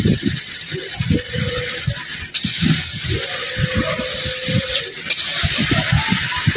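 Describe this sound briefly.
CO2 laser cutter's gantry motors buzzing and whining in short rising and falling tones as the laser head traces small curved cuts in a plastic sheet, over a steady hiss.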